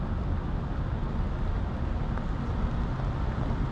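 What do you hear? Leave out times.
City street traffic.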